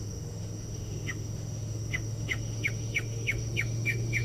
Mockingbird on a roll
fostex fr2le and at3032 omnis